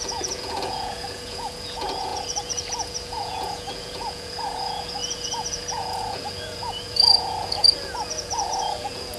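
Animal calls repeating about once a second, over a steady high insect trill, with two short high chirps near the end.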